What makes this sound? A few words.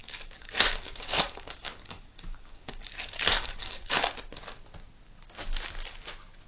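foil wrapper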